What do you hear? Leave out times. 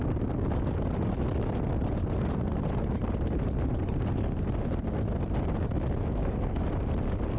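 Wind buffeting the microphone on the open front deck of a fast ferry at speed, a loud, steady low rumble, over the rush of the boat running through the water.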